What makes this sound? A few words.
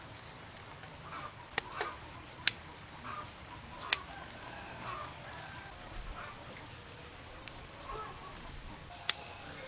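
scissors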